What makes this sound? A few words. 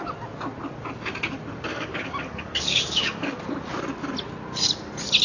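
monkey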